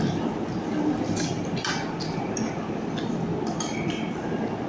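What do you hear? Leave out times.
Light, scattered clinks of a metal fork against a dish while eating.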